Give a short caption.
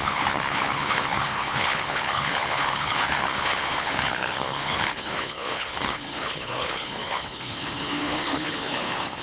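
AHF Aeolus 600 electric RC helicopter in flight: a steady high whine from its brushless motor and drive over the rush of its spinning rotor blades.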